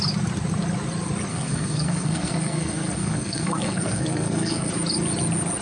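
Muddy irrigation-ditch water flowing and trickling past the bank: a steady, low rushing.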